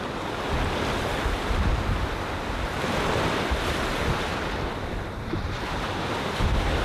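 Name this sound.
ocean waves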